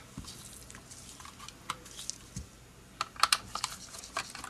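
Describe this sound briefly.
Irregular light clicks and taps of a precision screwdriver working the screws out of a Logitech G Pro X Superlight mouse's base, with the small screws set down and the plastic mouse shell handled on the work mat. A steady low hum runs underneath.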